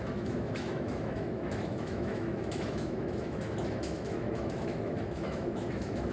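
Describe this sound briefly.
Flat-belt drive of a Wanderer horizontal milling machine running off an overhead line shaft: a steady mechanical din with rapid, irregular ticking and clatter.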